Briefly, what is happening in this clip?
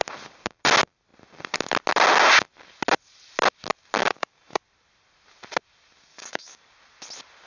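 Air bubbles rising underwater, heard as an irregular run of sharp clicks and pops with short rushing bursts of bubbling.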